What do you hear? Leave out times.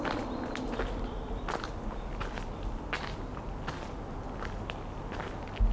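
Footsteps crunching on a gravel trail at a steady walking pace.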